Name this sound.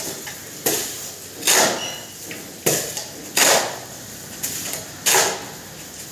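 shovel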